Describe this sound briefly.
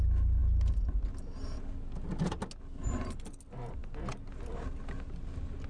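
Car being driven, heard from inside the cabin.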